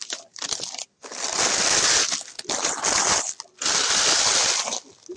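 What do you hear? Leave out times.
Trading-card packaging being torn open and crinkled: a few short rustling bursts.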